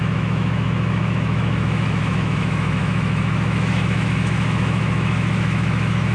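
Truck driving along at a steady speed, heard from inside the cab: a steady low engine hum with tyre and road noise over it.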